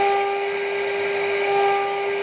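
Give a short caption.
CNC router spindle carving a relief pattern into wood with a small router bit.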